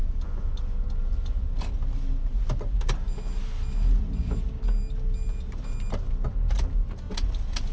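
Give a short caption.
Inside the cab of a 1996 Suzuki Jimny JA22 during a U-turn: the small engine drones low and steady.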